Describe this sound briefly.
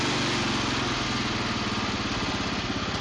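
The 10 hp Briggs & Stratton single-cylinder engine of a Montgomery Ward riding mower running on its first start after winter storage.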